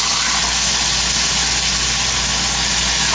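Ribeye steaks sizzling steadily in bacon grease in a hot skillet, frying on their second side.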